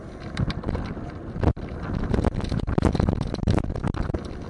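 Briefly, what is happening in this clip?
Wind buffeting the microphone of a bicycle-mounted camera while riding, with steady road rumble and frequent sharp knocks and rattles.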